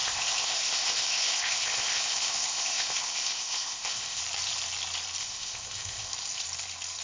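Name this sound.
hiss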